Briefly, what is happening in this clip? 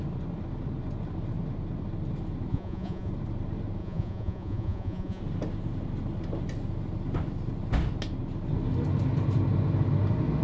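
Mercedes-Benz O530 Citaro Facelift G articulated bus heard from inside: the engine runs steadily at low revs with a few sharp clicks and knocks.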